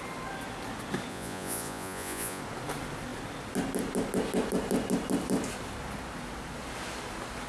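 A quick run of about ten sharp taps, roughly six a second, lasting under two seconds: fingers tapping on the rubber outsole of an Air Jordan 11 sneaker. Faint handling rustles of the shoe come before the taps.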